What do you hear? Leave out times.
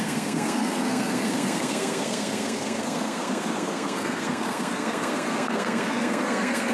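City street traffic.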